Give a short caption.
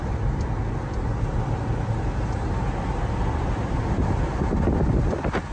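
Wind and road noise through an open car window while a Toyota RAV4 drives: a steady rushing.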